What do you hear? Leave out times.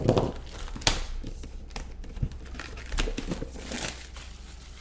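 Plastic shrink wrap being torn and crumpled off a sealed trading-card hobby box, with a few sharp taps as the box is handled.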